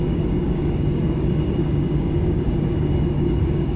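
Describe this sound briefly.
Jet airliner cabin noise while taxiing, heard from inside the cabin: a steady low rumble of engines, airflow and rolling, with a thin steady high whine over it.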